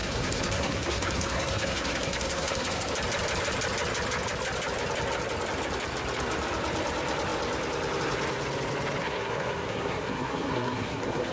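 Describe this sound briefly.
Several vintage single-cylinder diesel tractor engines chugging as the tractors drive past in a line, each engine firing in an even, rapid beat.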